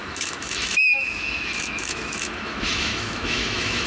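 DE10 diesel locomotive's whistle sounding once, a single sharp high-pitched blast about a second in that fades out within about a second and a half, over the low rumble of the passing train. The train's running noise grows near the end.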